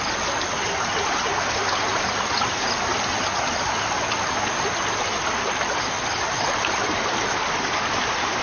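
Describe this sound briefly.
A river in flood, its fast water flowing with a steady, even rushing noise.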